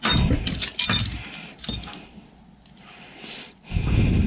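Small metal parts of a toy construction set, perforated steel strips, nuts and screws, clinking and jingling as they are picked through by hand. A few sharp clinks come in the first two seconds, then a dull handling rustle near the end.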